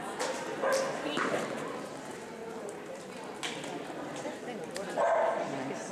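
Border collie giving short barks while it runs an agility course, the loudest a little past five seconds in, over the echoing murmur of people talking in a large hall.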